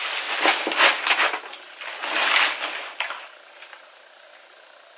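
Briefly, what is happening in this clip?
Full white plastic drawstring trash bags crinkling and rustling as they are lifted and shifted about.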